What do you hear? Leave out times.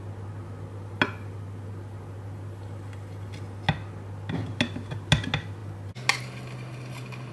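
Kitchen knife slicing through a block of gelatin jelly and tapping against a ceramic plate.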